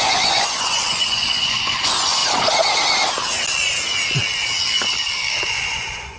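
Corded electric drill running a hole saw through a wooden board: a steady, loud cutting noise with a high squeal running through it. It stops near the end as the drill is lifted away.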